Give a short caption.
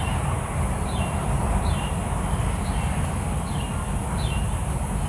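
Outdoor garden ambience.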